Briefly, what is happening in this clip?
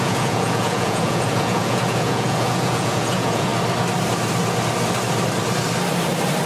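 Marvel 8-MK-1 Series 8 Mark vertical band saw running with no workpiece, its motor and blade drive making a loud, even mechanical hum.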